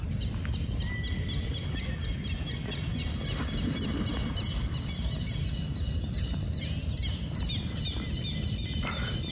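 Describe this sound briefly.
Outdoor ambience: a steady low rumble with birds chirping.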